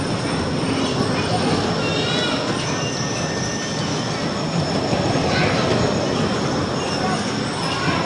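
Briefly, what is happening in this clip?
Electric bumper cars driving around a metal-floored rink, a steady rolling rumble with a thin high whine running over it.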